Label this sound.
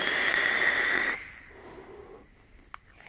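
e-cigarette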